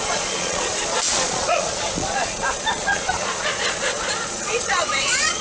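People's voices chattering over a steady hiss, with one short, sharp blast of air about a second in and a smaller one just after, typical of the compressed-air system on a pneumatic launch tower.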